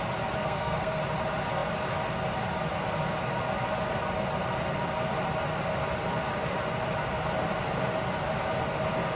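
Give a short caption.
Steady mechanical whir with a constant hum and hiss, unchanging throughout; the passing train is not heard distinctly.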